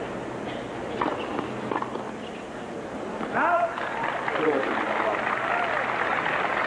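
Two sharp racket-on-ball strikes on a hard court, less than a second apart: a tennis serve and its return. A few seconds later a stadium crowd cheers and claps, with a shout among it, and the cheering swells and holds.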